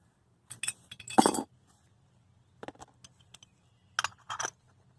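Metal carburetor parts clinking and tapping as they are handled and set down on a bench: a few scattered light clicks in small clusters.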